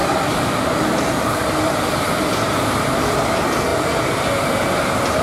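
Steady rolling noise of an ICE high-speed train's carriages passing close by on the rails, easing off as the last car goes past at the very end.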